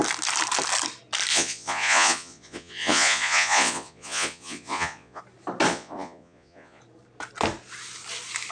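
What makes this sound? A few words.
card packs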